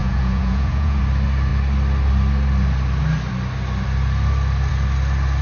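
Engine running steadily at a low pitch, easing off briefly about three and a half seconds in.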